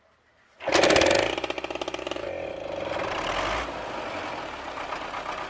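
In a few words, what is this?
pony starter engine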